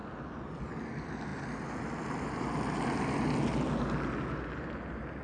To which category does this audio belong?
Soundscapes > Urban